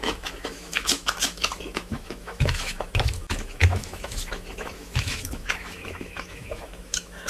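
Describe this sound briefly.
Close-miked wet chewing and lip-smacking while eating rice and curry by hand, a quick run of short clicks and smacks. Fingers mix and scrape rice across a metal plate now and then.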